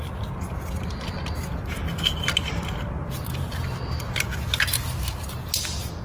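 Plastic ignition coil packs being handled and set into their spark plug wells on a VW 2.5 five-cylinder engine: light clicks and rattles, with a sharper click about four and a half and five and a half seconds in. A low steady hum runs underneath.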